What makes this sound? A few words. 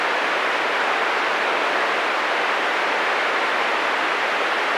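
TV static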